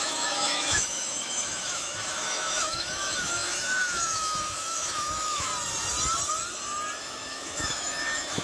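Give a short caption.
DeWalt sliding mitre saw cutting through a thick block of old pallet wood, its whine wavering and dipping as the blade takes the load.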